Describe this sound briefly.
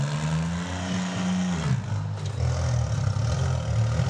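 Sonalika DI 22 compact tractor's diesel engine revving up and down several times as the tractor rears its front wheels off the ground.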